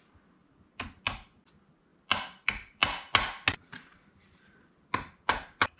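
Hammer tapping on an NP435 transmission's shift fork and rail: about eleven sharp metallic taps in three quick runs, two, then six, then three, each ringing briefly.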